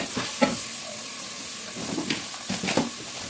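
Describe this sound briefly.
Food sizzling in a pan on a gas stove, with quick knife cuts on a cutting board through much of the time.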